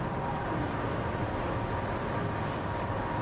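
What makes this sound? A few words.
room noise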